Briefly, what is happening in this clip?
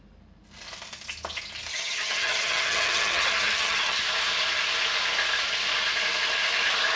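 Curry leaves sizzling and spluttering in hot mustard oil in a steel kadhai for a tadka.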